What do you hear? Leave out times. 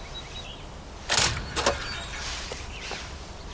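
A building's glass-panelled entrance door.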